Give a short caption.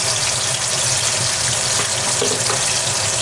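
Starch-coated salmon pieces deep-frying in a wok of hot oil.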